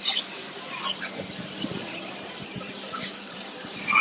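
Small cage birds giving a few short, high chirps over a faint steady hum.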